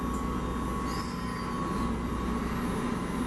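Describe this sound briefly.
Boat's onboard machinery running with a steady, continuous drone and a constant higher hum.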